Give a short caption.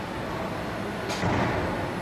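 Monti Antonio 180T heat-transfer calender running steadily, its rollers and belt carrying paper and printed sheets through.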